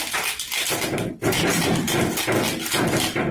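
Utility knife blade slicing and scraping along the edge of sandpaper glued to a nylon sanding drum, trimming off the excess: a rapid, irregular run of dry rasping scratches with a brief pause near the middle.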